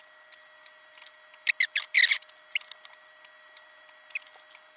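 Soldering at a circuit board: the iron tip and solder wire touching the capacitor leads and pads give a quick run of small clicks and taps about two seconds in, then a few lighter ticks, over a faint steady whine.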